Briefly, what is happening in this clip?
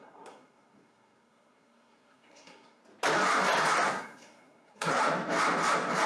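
Triumph Spitfire's four-cylinder engine being cranked by the starter in several short bursts without catching. A few sharp knocks and a thump come first.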